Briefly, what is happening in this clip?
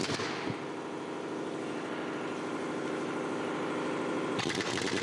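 Impact wrench hammering at the lug nuts of a Chevy C50 truck wheel.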